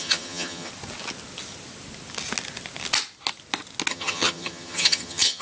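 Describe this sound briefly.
Scissors cutting through a hard clear plastic blister package of earbuds.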